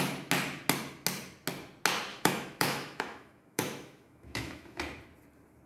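Pestle knocking against the hard shell of a bael (wood apple) fruit to crack it open: about a dozen sharp knocks, roughly three a second, then two weaker ones about four and a half seconds in.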